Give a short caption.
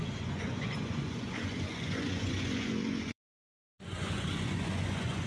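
Busy road traffic close by: trucks and cars passing with their engines running.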